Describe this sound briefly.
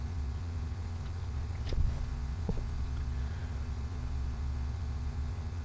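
Steady low hum of heavy machinery at a wood-chip truck dumper.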